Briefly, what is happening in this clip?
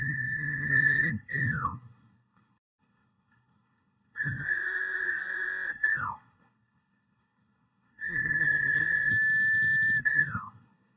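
Recorded snakehead-fish calling whistle played as an MP3 through a loudspeaker.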